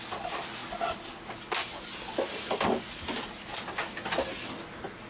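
Kitchen clatter: a handful of sharp, separate clicks and knocks from cups, a jug and containers being handled on a counter.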